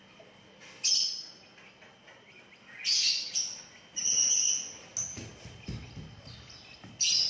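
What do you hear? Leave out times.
Twelve-day-old lovebird chick giving short, rasping chirps again and again.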